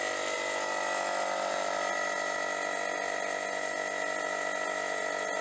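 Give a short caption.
Small electric air pump running steadily with a loud, even motor hum, pushing air through a home-made smoke machine.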